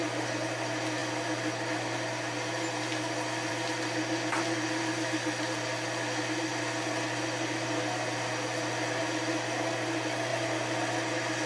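Sherline miniature lathe running steadily while its tool cuts along a steel bar held between centres: a constant motor hum with a higher steady whine over it. A single sharp tick about four seconds in.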